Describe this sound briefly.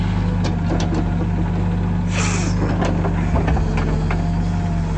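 Diesel engines of a Case 770 backhoe loader and a tractor running steadily.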